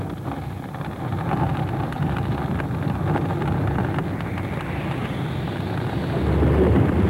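A wooden building burning, set alight by an advancing lava flow: a steady low roar of flames with scattered crackles, swelling louder near the end.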